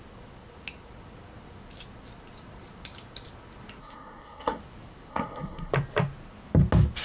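A fork picking and pressing shisha tobacco into a hookah bowl, with faint scratches and small clicks. Near the end, aluminium foil crinkles loudly as it is picked up and handled.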